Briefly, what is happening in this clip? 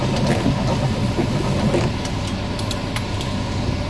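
Car driving in the rain, heard through a dashcam: steady engine and road rumble with scattered faint ticks.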